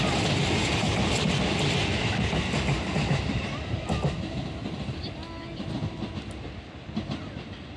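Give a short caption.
Sotetsu 12000 series electric train passing close by: a low rumble with a quick, uneven run of wheel clacks over the rail joints.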